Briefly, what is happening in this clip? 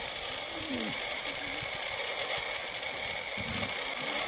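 Low rumbling background noise.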